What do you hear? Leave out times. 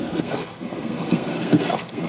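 A shop-made plywood scraper with a sharpened drywall-screw head scraping back and forth along the leading edge of a wooden centerboard, cutting a groove in it. It makes a rapid, uneven rasping of metal on wood.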